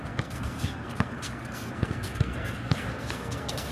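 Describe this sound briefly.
A basketball bouncing on an outdoor court during a full-court pickup game, heard as sharp thuds at irregular intervals, with players' voices and shouts in the background.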